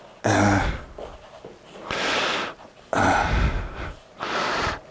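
A man breathing heavily and sighing through his nose while working, four breaths in all, with a short grunt about half a second in.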